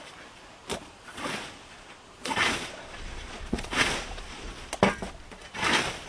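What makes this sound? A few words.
scythe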